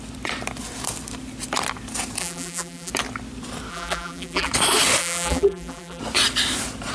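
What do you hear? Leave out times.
Cardboard packaging being handled: scattered clicks and taps.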